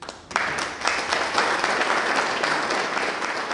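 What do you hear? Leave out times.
Audience applauding.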